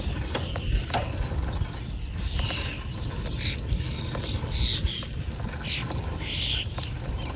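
Wind rumbling on the microphone, with birds chirping several times in the background.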